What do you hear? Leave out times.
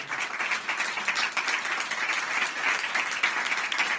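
A small audience of about forty people applauding steadily.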